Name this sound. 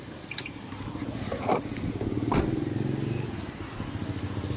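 engine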